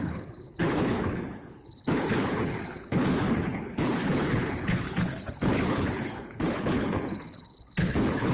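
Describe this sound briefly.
Fireworks going off in a dense barrage of loud booms and bangs, one after another.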